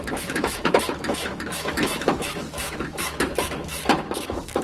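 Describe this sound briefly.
Rapid metallic clicking and rattling from inside a car door as the window regulator is worked loose.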